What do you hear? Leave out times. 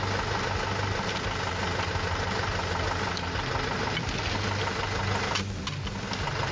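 An engine idling steadily.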